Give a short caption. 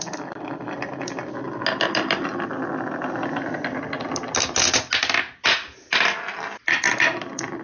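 Glass marbles rolling down a grooved wooden slope, a steady rolling noise in stretches, with sharp clicks as they knock into each other and into the bed of a plastic toy truck.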